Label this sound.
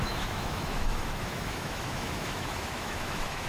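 outdoor ambience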